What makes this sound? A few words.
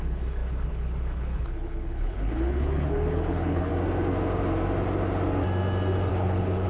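tractor engine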